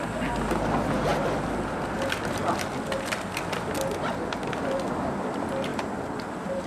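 Rustling and sharp clicks of medical equipment being handled in an open trauma bag, busiest in the middle, over a background murmur, with a few short faint low tones now and then.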